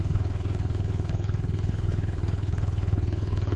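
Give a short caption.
Steady drone of a fishing boat's engine running at a constant pace, a low hum with no change in speed.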